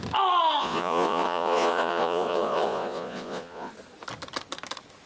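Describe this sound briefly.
Studio audience laughing.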